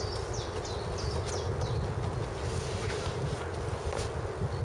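High chirps from a small bird, repeating about two to three times a second for the first half, over a steady low outdoor rumble. A single sharp knock comes near the end.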